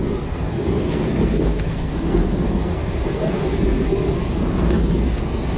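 Water rushing along the hull of a rowing shell under way, with heavy wind noise on the microphone; the noise swells and eases a little but never stops.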